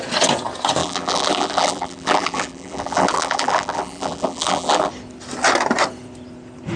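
Disposable barbecue's aluminium foil tray and paper wrapper crinkling and clicking in irregular bursts as it is handled and fitted onto a small support, dying away near the end.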